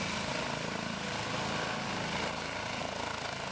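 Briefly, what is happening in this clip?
Eurocopter EC135-P2 helicopter running: its twin Pratt & Whitney Canada PW206B2 turboshaft engines and rotor make a steady, loud noise.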